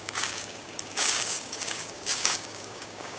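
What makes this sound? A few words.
poncho rustling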